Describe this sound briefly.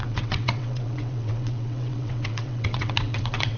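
Computer keyboard typing in short runs of keystrokes with pauses between them, over a steady low hum.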